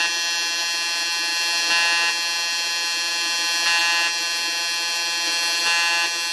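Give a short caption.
AC TIG welding arc on aluminium.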